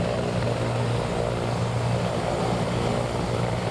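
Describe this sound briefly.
Medical helicopter running, a steady drone of turbine whine and rotor.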